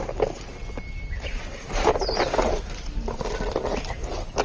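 Leaves and grass rustling and crackling in irregular clusters as hands work through low undergrowth.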